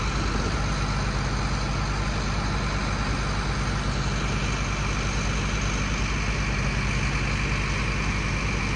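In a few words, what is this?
tractor engine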